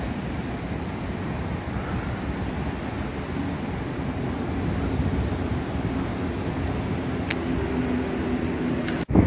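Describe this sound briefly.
Steady wind rushing over the microphone of a moving bicycle, with road noise underneath.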